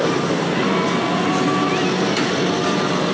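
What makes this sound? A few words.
tractor engine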